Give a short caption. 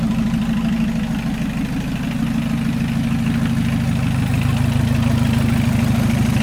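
Volkswagen 1.6 four-cylinder diesel engine idling steadily while run out of the car, with a clattering diesel beat.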